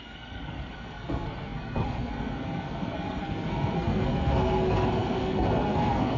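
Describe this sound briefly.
Echizen Railway 7000-series electric train, its motors driven by a VVVF inverter, standing with a steady hum.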